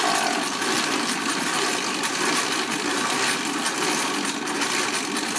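Exercise bike being pedalled, its wheel spinning a homemade ceiling-fan permanent-magnet alternator pressed against it by the tensioner: a steady, fast mechanical whir.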